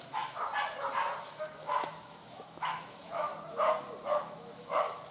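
Hunting dogs barking in a quick run of short barks, a little under two a second, as they chase a wild boar.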